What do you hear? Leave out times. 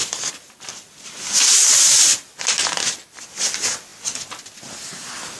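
Rustling and rubbing noises in short irregular bursts.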